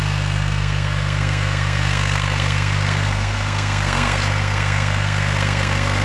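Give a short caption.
Heavy equipment engine running.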